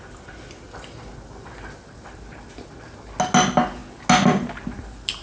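A metal fork clinks against a dish twice, a sharp clink with a short ring each time, about three and a half and four and a half seconds in. A lighter click follows near the end.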